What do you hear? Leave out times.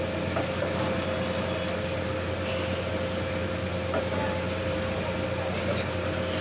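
A steady machine hum with a constant whine runs throughout, with a few light clicks and scrapes of a wooden spoon lifting cooked macaroni from a non-stick wok into a glass dish.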